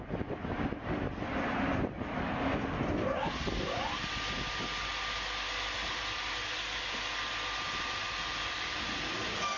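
Triumph 900 Premium horizontal band sawmill running as its saw head travels along the rail track. It is an uneven noise at first, then a whine rises about three to four seconds in and settles into a steady high hum.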